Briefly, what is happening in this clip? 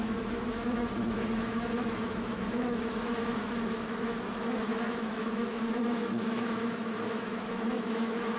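Honeybee colony buzzing.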